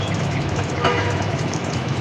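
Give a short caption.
A steady watery sound in a kitchen.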